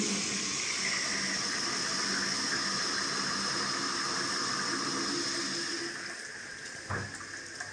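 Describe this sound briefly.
Presto sensor flushometer flushing a Duravit wall-hung toilet bowl.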